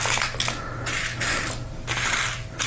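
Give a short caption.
A small plastic bag of diamond-painting drills crinkling as it is opened, and the tiny drills being poured out with light clicks into a plastic drill tray. It is faint.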